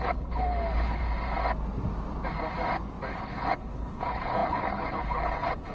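A voice playing over the car's speakers, thin and narrow like a radio, coming in short stretches broken by abrupt gaps, over the car's low cabin rumble.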